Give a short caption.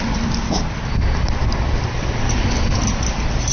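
Dog collar tags jingling lightly in scattered little clicks as the dogs move and sniff about, over a low steady rumble.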